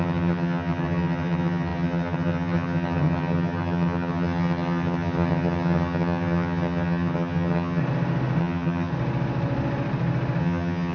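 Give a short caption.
Heavy diesel engine of a tracked telehandler running steadily at low revs as the machine moves slowly off a lowboy trailer.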